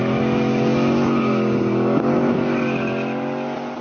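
Pickup truck driving past under acceleration. Its engine note climbs at first, then holds fairly steady with small dips, and cuts off abruptly just before the end.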